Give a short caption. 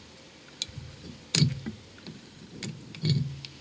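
Small screwdriver prying a bearing circlip out of its groove in a steel wheel hub carrier: scattered sharp metallic clicks and scrapes.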